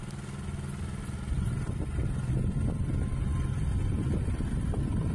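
Motorcycle engine running with its exhaust blowing into a balloon held over the silencer. It is revved harder about one and a half seconds in and runs louder and rougher from there.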